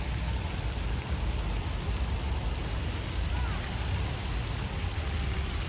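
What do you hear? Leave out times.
Steady rushing of water running through a park's pool and water feature, mixed with the low rumble of city traffic.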